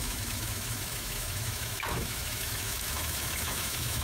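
Onion-tomato masala frying faintly in a nonstick pan, a quiet sizzle with scattered small pops. A sharp knock right at the start and another about two seconds in come from boiled chicken drumsticks being set into the pan.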